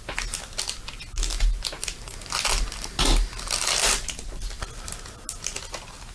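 A Panini Prizm baseball hobby pack's wrapper being torn open and crinkled by hand, in a run of crackling bursts that are loudest about two and a half to four and a half seconds in, with a few lighter clicks around them.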